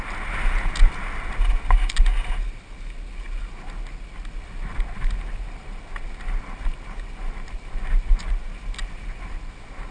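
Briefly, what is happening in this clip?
Mountain bike riding down a dry dirt trail: a steady rush of wind and tyre noise, with knocks and rattles from the bike over bumps.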